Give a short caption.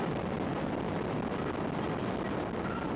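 Motorboat under way: a steady rush of engine and water noise, with wind on the microphone.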